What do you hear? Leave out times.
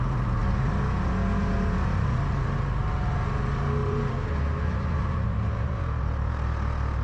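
A heavy engine running steadily.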